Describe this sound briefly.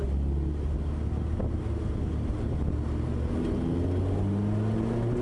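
S1 Lotus Elise engine heard from the open cockpit, accelerating hard through the gears.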